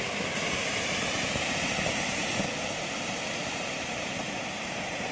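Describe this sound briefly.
Two Bugano/Zink firework fountains, a No. 8 silver with red stars and a No. 9 gold with green stars, burning together with a steady, loud rushing hiss of jetting sparks, a faint wavering whistle running through it.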